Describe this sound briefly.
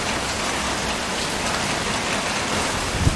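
Heavy rain falling steadily.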